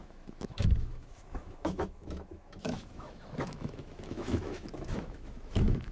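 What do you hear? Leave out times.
Irregular knocks, clunks and scrapes at the door and body of a Burlak all-terrain vehicle, over the low, steady running of an engine.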